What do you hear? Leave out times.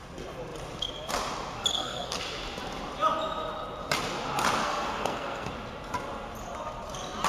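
Badminton rally.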